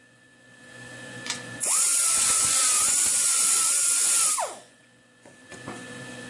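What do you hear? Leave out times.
Right-angle air grinder with a 2-inch 80-grit Roloc sanding disc running at a steady high whine while rounding off a spoon.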